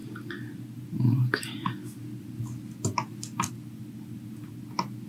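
A handful of short, sharp computer mouse clicks spaced irregularly over a few seconds, over a steady low hum.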